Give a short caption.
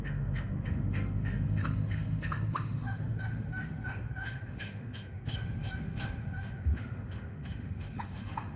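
A flock of wild turkeys calling.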